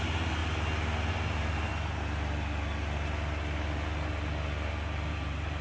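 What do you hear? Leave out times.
IMT 577 tractor's diesel engine working hard under load, hauling a log-laden trailer through deep mud.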